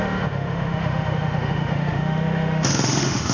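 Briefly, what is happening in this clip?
Modified riding lawn mower's Briggs & Stratton engine running at full throttle at road speed.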